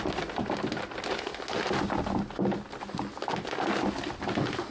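Soil being poured and spread by hand into a 25-litre container lined with mesh: irregular rustling and crinkling with scattered soft knocks.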